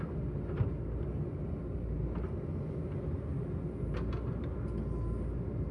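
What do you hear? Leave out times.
JCB 3DX backhoe loader's diesel engine running steadily under load as the backhoe arm digs and dumps soil. Scattered clanks and knocks from the bucket and arm run over the engine.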